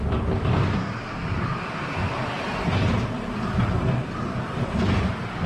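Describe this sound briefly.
Ghost train ride car rolling along its track, a loud, uneven low rumble.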